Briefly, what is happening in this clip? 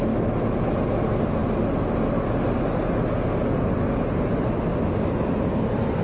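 Steady low rumble of a large container ship's engines as it passes close by, even throughout, with a thin steady high-pitched tone above it.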